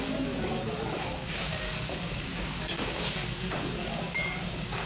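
Vegetables sizzling on a steel teppanyaki griddle, with metal spatulas scraping and clicking on the plate. A sharp metal click a little over four seconds in is the loudest sound.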